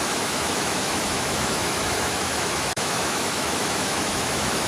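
Tukad Cepung waterfall pouring into its rock cave: a loud, steady rush of falling water, broken by a split-second dropout about three seconds in.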